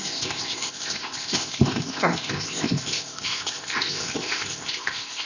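Tap water running into a stainless steel sink while shallots, garlic and chillies are rinsed by hand, with scattered light knocks as the vegetables are handled against the steel.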